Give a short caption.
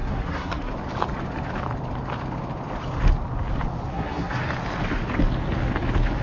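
Steady wind noise on the microphone of a mountain bike rider's camera, with the tyres rolling over a dirt and gravel trail.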